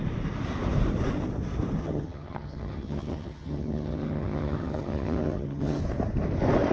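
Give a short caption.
Wind buffeting the microphone over the scrape and hiss of edges sliding through snow on a fast downhill run.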